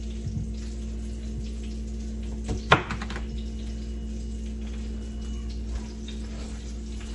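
Salmon fillets sizzling steadily in olive oil in a skillet. A chef's knife knocks once, loudly, on a plastic cutting board about two and a half seconds in, with a few faint cutting taps around it.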